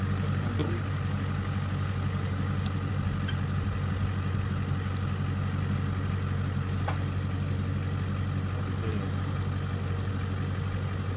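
A vehicle engine idling steadily, with no revving.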